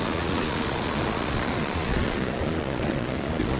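Creek water rushing, a steady noise.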